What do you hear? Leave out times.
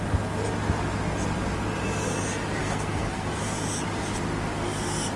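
Marker drawing lines on a whiteboard.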